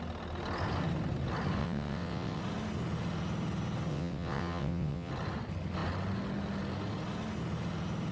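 Heavy diesel truck engine running steadily under load, with several brief louder surges of noise.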